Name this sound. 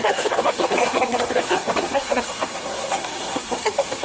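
chicken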